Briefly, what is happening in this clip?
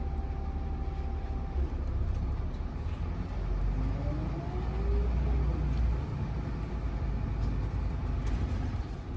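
Volvo B7RLE bus's six-cylinder diesel engine ticking over steadily with a constant hum, heard from inside the saloon.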